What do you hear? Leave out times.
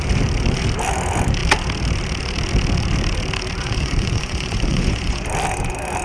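Mountain bike rolling on a paved street, heard from a camera mounted low on its frame: a heavy steady rumble of tyres and wind, with the chain and frame giving a few sharp clicks and rattles.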